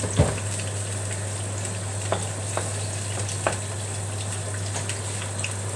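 Tomato passata with garlic and oil simmering and sizzling steadily in a frying pan on a gas burner, with a few short clicks of a wooden spoon against the pan.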